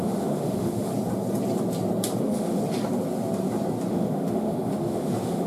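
Steady low mechanical hum, even in level, with a few faint light clicks about one and a half to two and a half seconds in.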